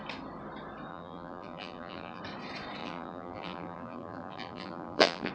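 A worn foam nail buffer block being handled: faint light taps over a steady low hiss, then a sharp click about four and a half seconds in followed by a few smaller clicks as the block is set aside.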